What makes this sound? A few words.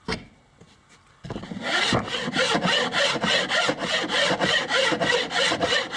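hand rasping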